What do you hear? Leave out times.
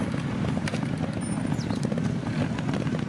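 Trial motorcycle engine running at low revs, its pitch wavering slightly up and down.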